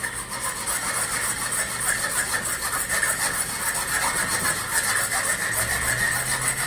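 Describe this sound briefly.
Hacksaw cutting through a small brass part clamped in a bench vise.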